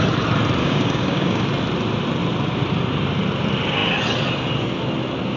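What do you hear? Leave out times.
Steady engine, tyre and wind noise from a vehicle moving along a road among motorcycle traffic.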